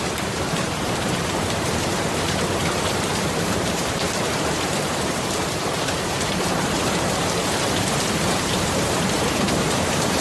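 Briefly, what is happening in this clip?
Steady rain falling, an even hiss with scattered sharper ticks of individual drops striking.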